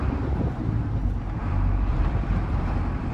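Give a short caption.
Engine and road noise of a moving vehicle heard from inside its cabin.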